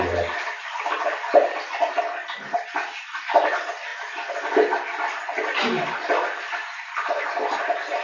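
Water poured slowly into an Indian squat toilet pan, running and splashing down into the drain to wash out a P-trap blocked with cement debris.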